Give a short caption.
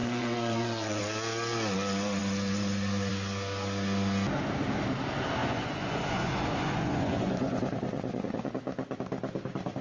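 Hillclimb race cars running hard.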